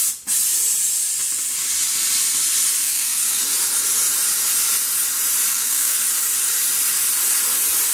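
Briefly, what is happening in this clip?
Sauber Brilliance steam cleaner jetting steam.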